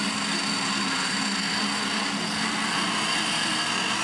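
Hydroplane racing engine running at a steady, unchanging pitch.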